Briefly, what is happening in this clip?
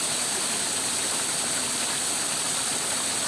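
Small rock cascade waterfall, water splashing steadily down several ledges of stacked stone: an even, unbroken rush.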